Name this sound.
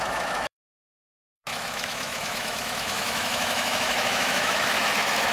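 car engine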